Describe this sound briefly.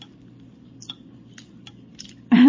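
Bamboo chopsticks tick faintly a few times against rice-cake pieces on a non-stick electric pan, over a low steady hum.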